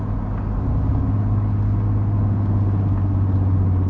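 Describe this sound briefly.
Car engine heard from inside the cabin while driving.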